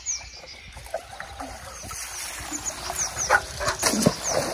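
Water gurgling and splashing as a pump's suction hose is lifted and worked in the shallow pond water, loudest about three and a half seconds in. Birds chirp in the background.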